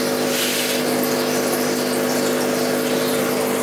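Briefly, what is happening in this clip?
Aquarium filter pump running: a steady hum under trickling, bubbling water.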